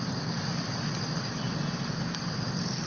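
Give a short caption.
Steady high-pitched insect drone over a low hum, with a few faint ticks.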